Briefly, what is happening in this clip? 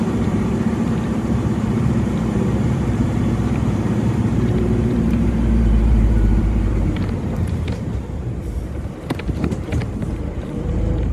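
Ride inside a city bus.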